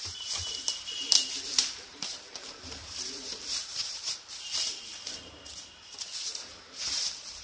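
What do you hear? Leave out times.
Plastic carrier bag and bubble wrap crinkling and rustling as they are handled.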